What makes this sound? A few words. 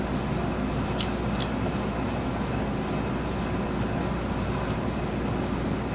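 tubing bender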